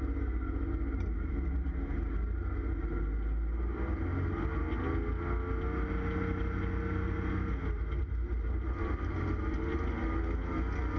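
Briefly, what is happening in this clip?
1989 Ford Taurus SHO's Yamaha-built 3.0-litre V6 under load, heard from inside the stripped race car's cabin. The revs climb and drop again several times as it goes through the gears.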